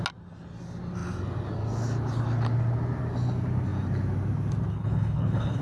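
A motor vehicle's engine running nearby as a steady low hum that builds up about a second in and then holds. It follows a sharp click just at the start.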